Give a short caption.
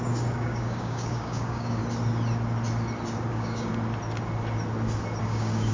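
Outdoor ambience: a steady low hum throughout, with scattered short, high-pitched chirps and a few faint clicks.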